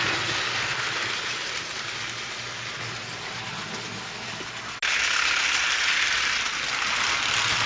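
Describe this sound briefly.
HO scale model steam locomotive and its train running along the track, giving a steady mechanical running noise that swells and fades as it passes.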